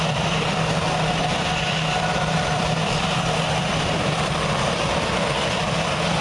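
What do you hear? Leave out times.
Airbus A320 turbofan engines running steadily at idle while the airliner taxis slowly and holds, a constant low hum with a higher whine above it.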